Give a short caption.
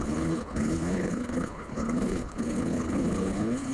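Kawasaki KX100 two-stroke dirt bike engine ridden hard along a trail, its pitch climbing and dropping over and over as the throttle is opened and shut.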